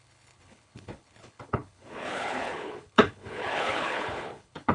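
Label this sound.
saw carriage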